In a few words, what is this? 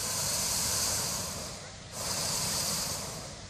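balloon burner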